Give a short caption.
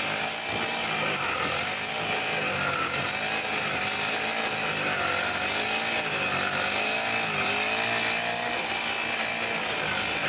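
Brush cutter with a nylon trimmer-line head running hard while cutting tall grass.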